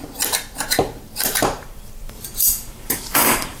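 Scissors snipping off the loose thread tails at the corners of sewn swimsuit pieces: a series of short, crisp snips, several strokes spaced out through the few seconds.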